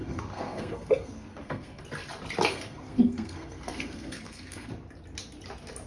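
Bathwater sloshing and splashing as toddlers play in a tub full of plastic clothes hangers, with a few sharp knocks standing out.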